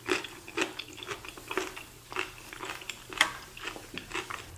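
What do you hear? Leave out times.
Close-miked chewing of crunchy cucumber and red onion salad.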